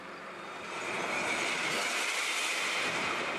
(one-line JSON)
{"title": "Staré Mesto, Slovenská republika - garbage men", "date": "2013-08-12 08:00:00", "description": "typical sound (noise) from 01:10 min", "latitude": "48.16", "longitude": "17.11", "altitude": "156", "timezone": "Europe/Bratislava"}